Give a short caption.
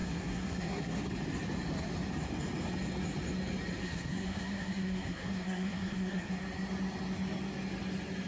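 Long freight train of car-carrier wagons running through a station at speed.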